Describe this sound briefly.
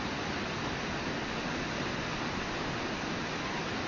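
Brooks Falls on the Brooks River in Alaska: whitewater rushing steadily over the falls and the rocks below.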